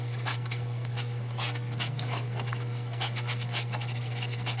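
Felt-tip marker writing on paper: faint, quick scratchy strokes as a word is written out. A steady low hum sits underneath.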